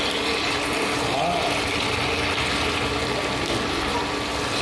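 Palak chicken curry sizzling steadily in the pot while a silicone spatula stirs through it, with a faint steady hum underneath.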